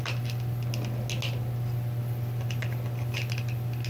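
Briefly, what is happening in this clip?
Light irregular clicks and taps of small RC parts being handled as a Losi SCTE 3.0 rear differential is worked into the keyed slots of its diff housing, over a steady low hum.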